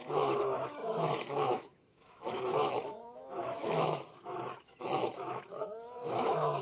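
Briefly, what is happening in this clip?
Male lion roaring while lying down.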